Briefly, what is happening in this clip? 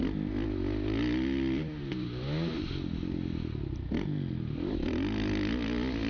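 Motocross bike engine ridden hard on a dirt track, its pitch rising and falling again and again with throttle and gear changes, over a steady low wind rumble on the helmet-mounted microphone.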